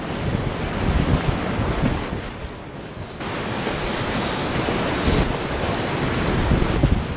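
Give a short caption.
Whitewater rapids rushing and splashing around a kayak as it paddles out and runs down a drop, heard close up on a helmet-mounted camera.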